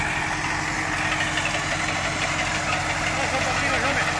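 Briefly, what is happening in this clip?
Tractor engine running under load close by as it pulls a plough through the soil.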